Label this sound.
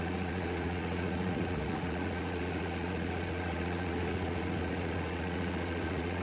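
brick machine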